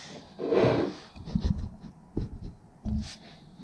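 A person breathing out hard about a second in, then a few soft knocks and shuffles.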